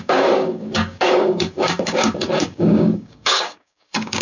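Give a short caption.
Small magnetic balls clicking and rattling as sheets of them are slid, pressed and snapped together by hand. Runs of sharp separate clicks alternate with longer stretches of dense, rapid rattling, with short silent gaps between.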